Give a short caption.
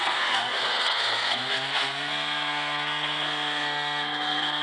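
Polaris snowmobile engine running under load as it tows a wooden beam drag along the trail, its pitch dipping and recovering a few times.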